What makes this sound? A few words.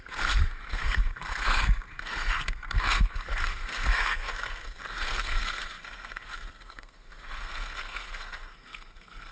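skis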